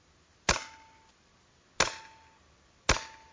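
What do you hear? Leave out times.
Daystate Red Wolf .22 PCP air rifle firing JSB KO slugs.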